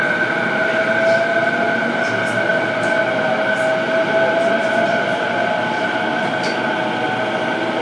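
Onboard running sound of a JR East E233-7000 series train heard from its motor car: steady rumble of the wheels on the rails under the whine of the Mitsubishi IGBT VVVF inverter. The inverter whine holds steady high tones, with a fainter tone slowly rising in pitch as the train picks up speed.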